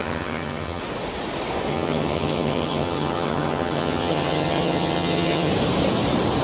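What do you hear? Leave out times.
Ocean surf breaking on a sandy beach.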